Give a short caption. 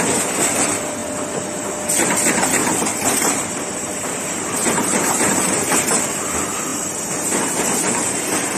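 Corrugated-board carton machinery running.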